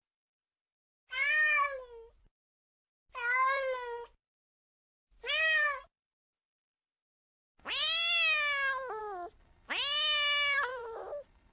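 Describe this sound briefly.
Domestic cat meowing.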